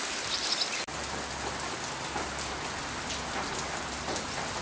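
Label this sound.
rain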